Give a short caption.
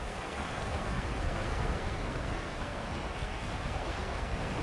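Small sea waves washing over a rocky lava-stone shoreline, a steady wash, with wind buffeting the microphone in low gusts.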